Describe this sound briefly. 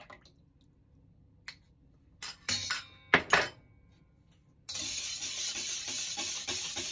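A few sharp clinks of a spoon against a stainless steel bowl.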